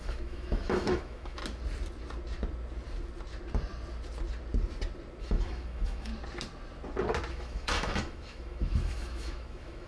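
Plastic bowl scraper tapping and scraping on the countertop as it cuts through a sheet of bread dough: a scattering of irregular knocks, the loudest about seven and a half seconds in, over a steady low hum.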